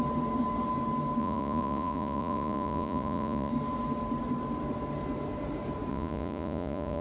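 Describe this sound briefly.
Super-fine soybean powder grinding machine running steadily.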